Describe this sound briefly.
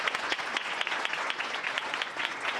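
Audience applause.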